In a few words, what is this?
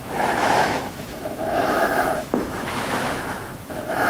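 breathing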